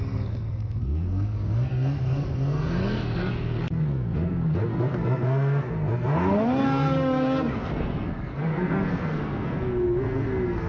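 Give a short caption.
Ski-Doo Summit snowmobile's turbocharged 850 two-stroke Turbo R engine under riding load, its revs climbing and dropping again and again as the throttle is worked.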